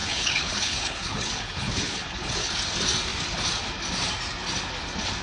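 Freight train of yellow open wagons rolling past at speed: steel wheels running on the rails, with a regular clatter about twice a second as the wheels cross rail joints.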